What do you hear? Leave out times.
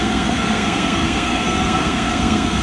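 Adicomp WIND 5-500 rotary screw air compressor running steadily, a constant mechanical rush with a steady whine of several high tones over it.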